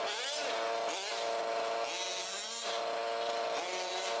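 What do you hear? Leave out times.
Small two-stroke petrol engines of 1/5-scale RC off-road trucks running, one holding a steady idle while others rev up and down over it.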